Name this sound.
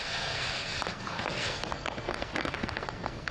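fireworks rockets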